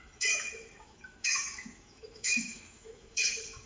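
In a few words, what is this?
frying oil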